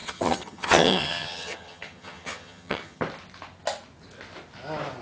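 Handling noise as a camera is moved and set down on a concrete floor: a run of knocks, clicks and rubbing, the loudest about a second in. The vacuum cleaner's motor is not running.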